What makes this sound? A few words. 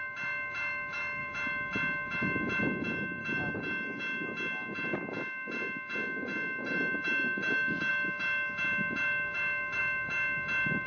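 crossing bell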